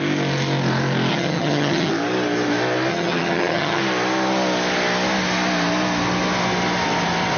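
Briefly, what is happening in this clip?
Supercharged Hemi V8 of a pulling tractor running at full throttle under load as it drags the sled, loud and continuous.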